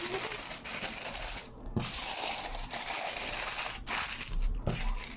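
Aluminium foil sheet crinkling as hands fold it tightly around a rice cake, with a couple of brief pauses between folds.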